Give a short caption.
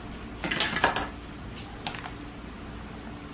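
Metal scissors clicking and scraping against a sealed plastic honeycomb package as it is pried open.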